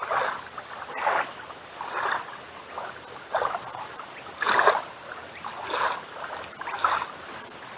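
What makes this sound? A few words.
lapping water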